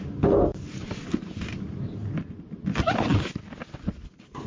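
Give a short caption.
Cardboard packaging being handled as a box is opened: scraping and rubbing of cardboard as the sleeve is worked off.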